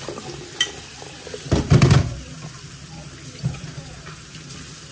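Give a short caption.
Kitchen tap running into a stainless steel sink while imitation crab sticks are rinsed by hand, a steady rush of water.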